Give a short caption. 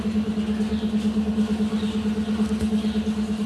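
Steady low hum from a running motor, one even pitch with a fast, slight pulsing.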